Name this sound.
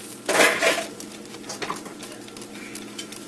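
pots and pans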